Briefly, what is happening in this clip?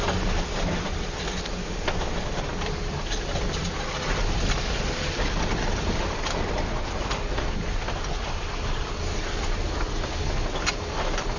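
Car cabin noise on a rough dirt road: a steady engine and tyre rumble, with scattered knocks and rattles as the car goes over the broken surface.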